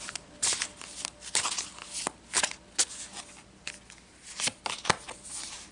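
Tarot cards being handled, a series of irregular sharp snaps and papery rustles that die away near the end.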